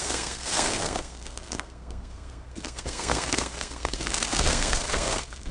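Tissue paper crinkling and rustling as a wrapped package is pulled open by hand, in irregular handfuls with a brief lull about two seconds in.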